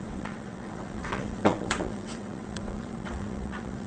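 Scattered light clicks and taps, the loudest about one and a half seconds in, as a man gets up off a couch and a dog shifts about on the cushions, over a steady low hum.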